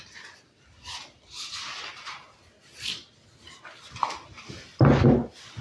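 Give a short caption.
Tarot cards and deck boxes handled on a wooden table: soft rustles and slides.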